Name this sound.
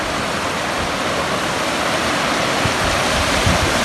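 water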